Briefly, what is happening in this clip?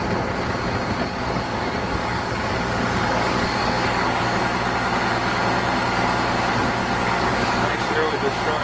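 Boat motor running steadily while the boat is under way, with constant wind and water noise.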